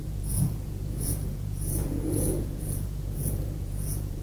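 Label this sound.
straight razor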